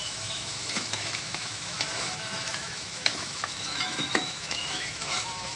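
Crabs in a buttery, creamy sauce sizzling and bubbling in a pot as they are stirred and turned, with scattered light clicks of the stirring against the pot.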